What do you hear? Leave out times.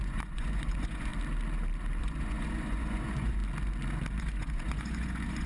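Dirt bike engine running under way on a rough trail, heard loud and close from a camera mounted on the bike, over a steady rush of noise.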